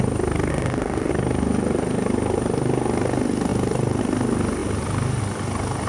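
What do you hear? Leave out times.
Helicopter running close by: a heavy low rotor throb with a thin high whine.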